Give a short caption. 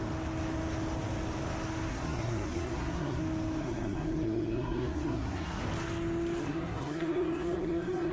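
Radio-controlled model airplane's motor and propeller running steadily as a pitched hum, picked up on board with wind rushing over the microphone.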